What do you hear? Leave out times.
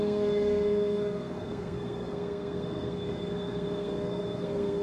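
Fire truck's engine running at a steady speed to drive its aerial ladder: a constant droning hum.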